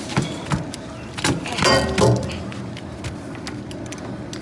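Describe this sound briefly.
Heavy fishing reel cranking and clicking as a goliath grouper is fought on heavy tackle, with a man's short, loud grunts of effort.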